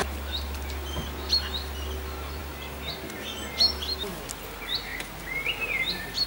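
Small birds chirping outdoors: many short, high chirps scattered through, the loudest just past the middle. Under half a second in, a brief stretch of indoor background noise cuts off abruptly.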